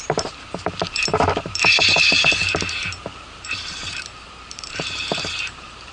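A spinning reel cranked in short bursts, a whirring with a steady gear whine. The longest and loudest burst comes about one and a half seconds in and three shorter ones follow. Scattered sharp clicks and taps fall between them.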